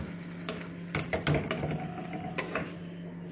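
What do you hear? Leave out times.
A spatula clicks and scrapes against a pan as chop suey vegetables are stirred in a little liquid, with a faint sizzle.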